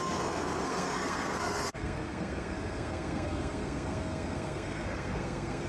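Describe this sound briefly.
Steady airport apron din: a broad rush with a low rumble.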